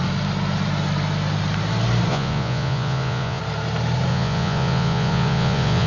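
Jeep Cherokee XJ engine running at low revs under load as the lifted Jeep crawls over a dirt mound off-road, its pitch rising and dipping slightly a few times with the throttle.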